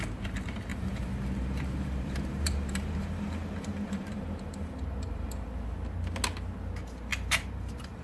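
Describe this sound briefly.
Scattered small metallic clicks and clinks as the valve cover's remaining nuts and hold-down plates are undone and handled.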